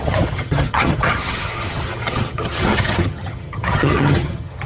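Cardboard being handled: rustling, scraping and small knocks as a shoebox is pulled out of a cardboard shipping box, with a louder bump about four seconds in.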